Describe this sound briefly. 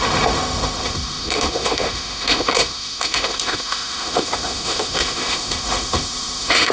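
Irregular knocks, taps and light rattles of an old wooden shoe shine box being handled: turned on a turntable, its lid lifted and shoe brushes set down on the table.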